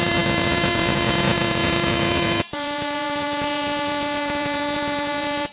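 Spark probe of an Oxford Instruments PMI-MASTER Pro mobile optical emission spectrometer discharging against an aluminium sample during an alloy analysis burn: a steady electric buzz rich in overtones. It breaks off for an instant a little under two and a half seconds in, resumes slightly lower in pitch, then cuts off shortly before the end.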